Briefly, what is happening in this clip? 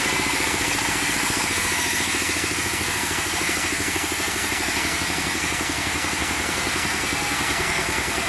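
Horizontal single-cylinder diesel engine running steadily, driving a trailer-mounted band sawmill on a test run.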